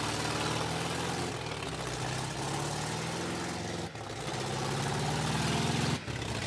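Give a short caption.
Ford F-150 pickup's engine revving up and down repeatedly as the truck pulls slowly through mud. It needs a lot of throttle before it moves, which the crew puts down to low fuel or a failing transmission.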